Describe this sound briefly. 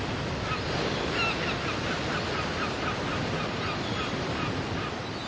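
Ocean surf breaking and washing up a sandy beach.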